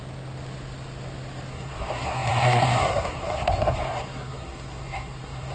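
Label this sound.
handling noise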